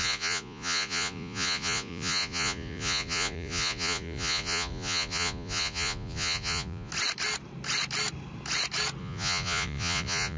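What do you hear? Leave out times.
Electric pruning shears snapping shut again and again as they cut thin green branches.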